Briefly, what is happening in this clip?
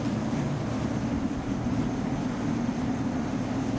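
Chalkboard duster rubbing steadily across a chalkboard as it is wiped clean, a continuous scrubbing noise.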